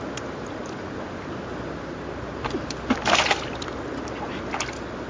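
Steady rush of moving water, with a brief sloshing splash about two and a half seconds in and a few light clicks and knocks around it.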